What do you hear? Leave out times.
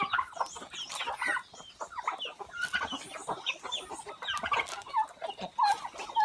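A mixed flock of chickens and turkeys clucking and calling as they crowd in to feed on scattered grain, many short overlapping calls throughout.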